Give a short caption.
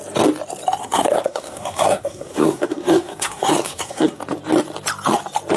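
Hard ice being bitten and chewed close to the microphone.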